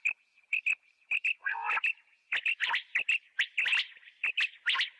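Common quail calling: a rapid run of short, high call notes, mostly in pairs and threes, with a few louder, lower notes mixed in.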